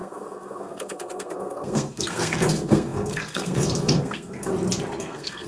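Water scooped by hand from a tub and splashed onto a Chosera #400 whetstone to wet it for sharpening. The splashing is irregular and starts about one and a half seconds in, after a quieter steady stretch.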